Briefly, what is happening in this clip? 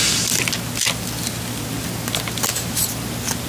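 Sticky protective film being peeled off an adhesive sand art board with fingernails and a wooden stick: scattered faint crackles and sharp sticky ticks.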